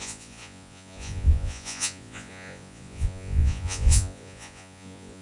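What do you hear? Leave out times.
5x5 Rubik's cube being turned by hand.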